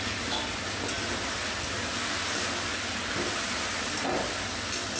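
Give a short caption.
Vegetables and poppy-seed paste sizzling in hot oil in a wok while a spatula stirs them.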